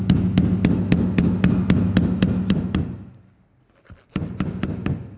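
Hammer blows on the crimped steel rim of a tailgate soft-close actuator housing, about four strikes a second with a low ring, as the housing is being forced open. There are two runs: a long one, then after a pause a shorter one.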